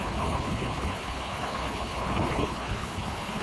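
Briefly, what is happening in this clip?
Steady rush of water cascading over the rock ledges of an artificial waterfall.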